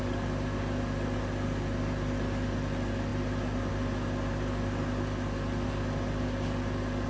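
Aquarium equipment humming steadily, a low electrical hum over a faint even hiss, typical of a running air pump and filter.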